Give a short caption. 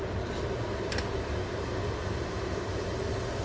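Steady rushing noise with a low rumble from a stove turned up to high heat while salmon cooks.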